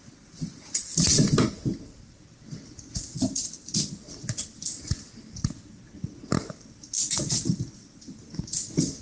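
Irregular light clicks, taps and scuffs of a kitten batting at and pouncing on a feather wand toy on a hardwood floor, the loudest about a second in.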